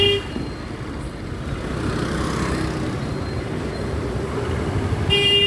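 A vehicle horn honks twice, a short toot then a longer one near the end, over the steady hum of slow street traffic and engines.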